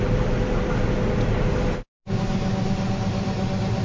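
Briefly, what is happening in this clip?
John Deere combine harvester running steadily while cutting soybeans, heard from inside the cab: a constant machine hum with a steady whine.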